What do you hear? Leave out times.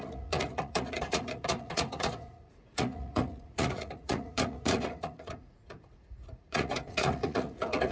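A crowbar prying at the locked metal glove box of a 1964 Chevy Impala.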